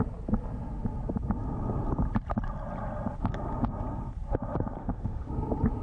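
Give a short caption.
Underwater sound picked up by a camera held beneath the surface: a steady muffled rumble of moving water, with many small clicks and crackles throughout.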